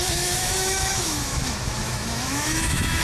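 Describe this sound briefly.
Kyosho Nitro Blizzard RC snowcat's 0.11 nitro engine running, its pitch rising and falling again and again as the throttle is opened and closed while the tracked model drives.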